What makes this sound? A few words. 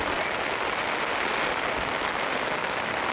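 rain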